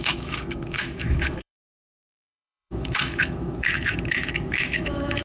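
Crisp fried puchka (pani puri) shells cracking and crunching as fingers press into them. There are several sharp cracks in two short bursts, each bursting in and cutting off abruptly.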